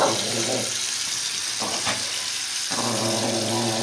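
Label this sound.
water tap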